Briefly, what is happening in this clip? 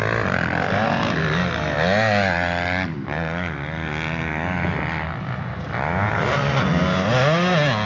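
Several racing quad-bike (ATV) engines revving hard and overlapping, their pitch rising and falling as the riders accelerate and shift around the motocross track.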